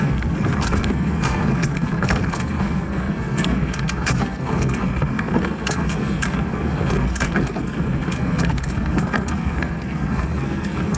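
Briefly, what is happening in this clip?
Mountain bike rolling fast over a rough dirt trail: a steady rumble from the tyres with frequent rattling clicks from the bike and camera mount.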